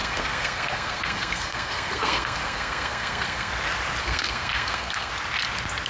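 Outdoor ambience at a golf course: a steady background hiss with scattered faint short clicks and ticks, the sharpest about four and a half seconds in.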